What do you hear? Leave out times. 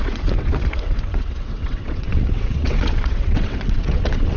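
Mountain bike descending a dirt singletrack at speed, recorded from a chest-mounted camera: wind rushing over the microphone, tyres on dirt, and the bike rattling and knocking over roots and bumps.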